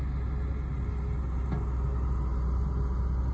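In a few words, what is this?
truck engine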